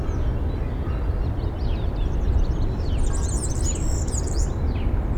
Friedhof Columbiadamm, Berlin - morning ambience, birds, traffic
morning ambience on graveyard Friedhof Columbiadamm. Rush hour traffic noise, aircrafts, construction sounds, many birds: woodpecker, hawk, tits and sparrows in a bush, crows, warbler, finches, a serin (Girlitz) quite close.
(SD702, S502 ORTF)
Berlin, Germany